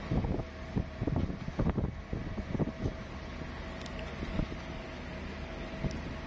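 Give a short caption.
Wind buffeting the microphone in irregular gusts over the steady drone of a workboat's engine.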